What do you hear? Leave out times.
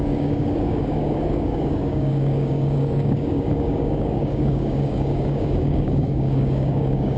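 Ford Escort Mk1 1100's small four-cylinder engine, heard from inside the cabin while driven hard on track.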